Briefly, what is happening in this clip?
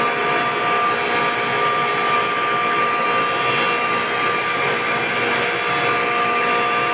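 Ice-plant reciprocating refrigeration compressors running steadily in the machine room: a loud, even mechanical din with several steady whining tones over it.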